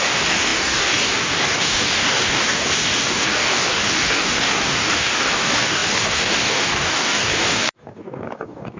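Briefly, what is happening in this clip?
Heavy wind rush on the microphone of a Yamaha Lander 250 motorcycle at highway speed, about 108 km/h. The wind rush covers any engine sound.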